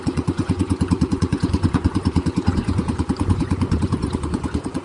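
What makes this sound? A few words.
boat engine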